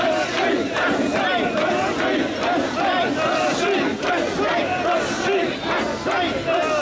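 A large crowd of mikoshi bearers chanting "wasshoi" together as they carry the portable shrine. The shouts repeat in a steady rhythm over the general noise of the crowd.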